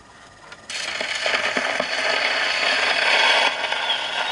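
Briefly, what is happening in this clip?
A single sharp click.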